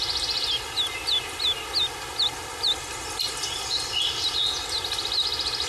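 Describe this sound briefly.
Songbirds chirping, with short repeated chirps and a few quick trills, over a steady outdoor background hiss; a few sharp ticks stand out.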